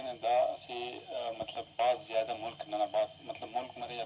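Speech only: a voice talking without pause, with the narrow, boxy sound of a broadcast.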